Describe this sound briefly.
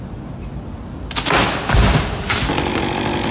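Two-stroke chainsaw running steadily up in the tree.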